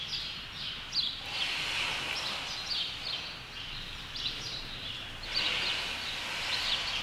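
Small birds chirping in short, high, repeated notes over a steady background noise.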